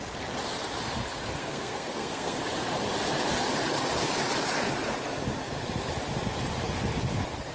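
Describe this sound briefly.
Small waves breaking and washing over rocks at the waterline.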